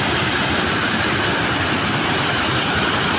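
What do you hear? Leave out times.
Muddy floodwater rushing through open dam spillway gates and crashing into the river below: a loud, steady, unbroken rush with a deep rumble.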